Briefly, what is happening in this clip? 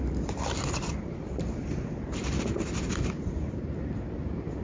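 Fingers scratching and rustling through dry potting mix in a plastic tub, with paper rustling.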